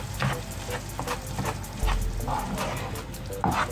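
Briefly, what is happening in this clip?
Wooden spatula stirring and scraping minced chicken around a non-stick frying pan.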